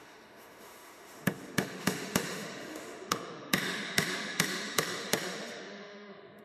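Hand hammer striking, likely driving small nails into plywood: about ten sharp strikes, four quick ones, a short pause, then six more, each with a brief ring.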